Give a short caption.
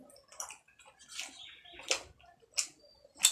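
Close-miked eating sounds of chewing grilled chicken.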